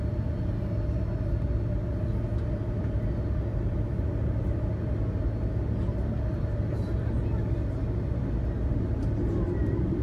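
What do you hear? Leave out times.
Airbus A330-200 cabin noise while taxiing.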